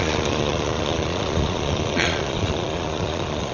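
Steady low hum of a Volvo 11-litre diesel coach engine idling, with faint steady tones over it. A brief scuff about two seconds in.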